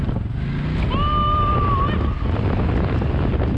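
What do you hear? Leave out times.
Quad (ATV) engine revving hard through mud.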